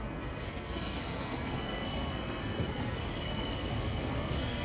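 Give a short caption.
A JR East 185-series electric express train running along the Tokaido Line, a steady rumble of wheels on rail that dips briefly and swells again.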